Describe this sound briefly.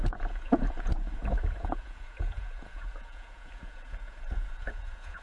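Underwater sound through a waterproof action-camera housing on a speargun: a muffled, steady low rumble of water with scattered knocks and clicks as the gun and housing move.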